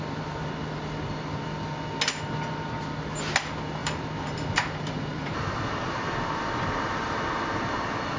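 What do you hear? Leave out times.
Sharp metallic clicks and knocks as the valve handwheels on an electric heat-treating oven are worked, over a steady low hum.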